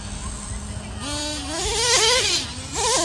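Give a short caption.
Motor of a radio-controlled monster truck whining under throttle.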